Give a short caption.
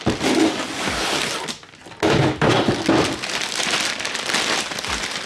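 Clear plastic bag crinkling and rustling around a tripod carrying case as it is pulled out of its cardboard box and handled, with a few sharp knocks from the case and box.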